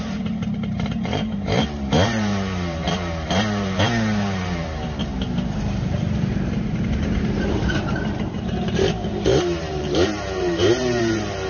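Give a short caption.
Suzuki Xipo motorcycle fitted with a home-built two-cylinder two-stroke engine, running and revved in repeated quick throttle blips.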